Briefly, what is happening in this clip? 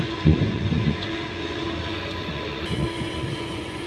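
Doosan hydraulic crawler excavator's diesel engine running with a steady hum, its low rumble swelling and easing several times as the bucket pushes bamboo stakes down into soft peat.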